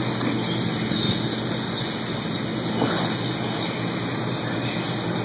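Steady outdoor background noise with a few faint, scattered bird chirps.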